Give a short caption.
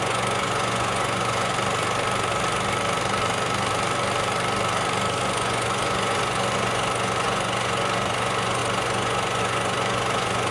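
A steady, unchanging hum with a hiss over it: the background noise of an old 1945 newsreel soundtrack.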